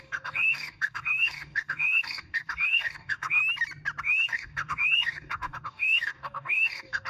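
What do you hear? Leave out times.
Grey francolin calling.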